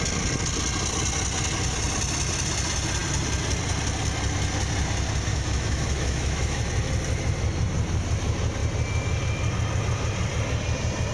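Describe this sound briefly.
A diesel-hauled passenger train passing close by: steady locomotive engine rumble and carriage wheels rolling over the rails.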